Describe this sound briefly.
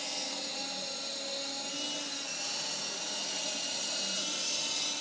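Small electric remote-controlled helicopter's motors and rotor blades running, a steady high-pitched whine.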